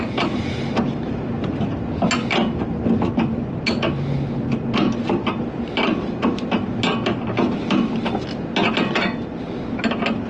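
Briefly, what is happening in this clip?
A hand wrench turning a bolt on the car's underside: a long run of irregular, sharp metallic clicks, with brief pauses between strokes.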